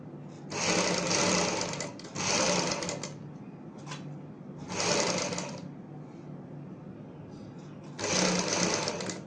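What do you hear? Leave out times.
Sewing machine stitching a pearl-beaded lace edging onto a fabric strip.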